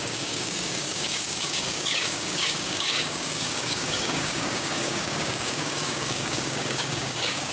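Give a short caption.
Egg fried rice sizzling in a large steel wok while a long metal spatula scrapes and clanks against the wok in quick runs of strokes, over a steady hiss.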